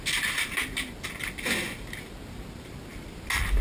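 Plastic clicking and clacking of toy Nerf dart blasters being loaded and primed, a quick run of clicks in the first two seconds. Near the end comes a single sharp snap as a blaster is fired.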